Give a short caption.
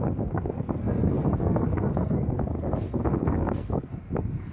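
Wind buffeting the microphone: a loud, uneven rumble that swells and dips, with a few brief clicks.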